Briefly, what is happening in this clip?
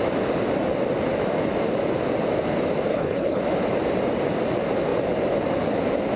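Wind rushing over a camera microphone as a tandem paraglider flies. It is a steady, dense low rumble with no tone in it.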